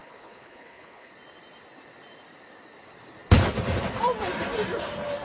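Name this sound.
explosion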